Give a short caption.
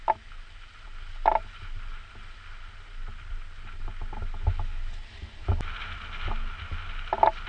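Small waves lapping and splashing against shoreline rocks, with gulls calling over the water.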